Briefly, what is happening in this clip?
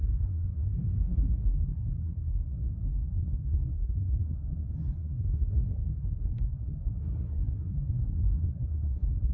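Steady low rumble of a car driving slowly, heard from inside the cabin, with a few faint ticks now and then.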